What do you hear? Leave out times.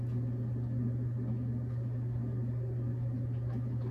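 A steady low room hum throughout.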